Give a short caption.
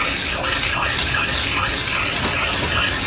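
Water spraying steadily from a dog-bathing system's hose nozzle into a wet Shetland sheepdog's coat, with the system's pump running underneath.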